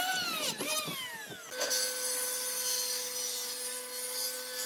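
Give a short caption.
Handheld electric power planer shaving a wooden slab, its motor whine sagging in pitch each time it bites into the wood and recovering.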